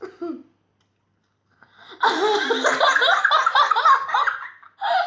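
Two children laughing loudly together, bursting out about two seconds in after a moment of silence.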